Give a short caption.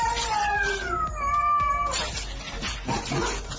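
Domestic cats yowling at each other in a face-off. There is a long yowl that falls in pitch.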